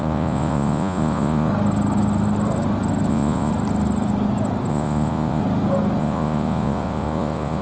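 Steady murmur of a stadium crowd, with no single sound standing out, over a faint high steady whine.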